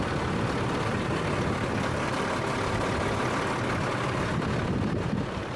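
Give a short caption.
Heavy diesel truck engine idling steadily, with wind buffeting the microphone.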